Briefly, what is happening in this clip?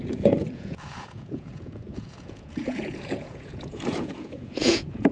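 Handling noise as a weakfish is unhooked from a jig inside a landing net in a kayak: rustling and scattered knocks and clicks.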